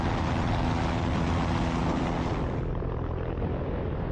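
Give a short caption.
Light propeller plane's engine running at a steady drone under heavy wind rush.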